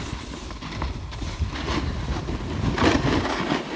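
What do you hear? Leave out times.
Wind rumbling on a phone microphone while moving down a ski slope, with the hiss and scrape of edges sliding over packed snow swelling and fading irregularly.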